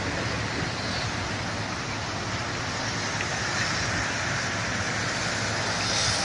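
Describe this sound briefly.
Floodwater swishing and sloshing against a vehicle wading slowly along a flooded street, rising in slow swells, over a steady low engine hum.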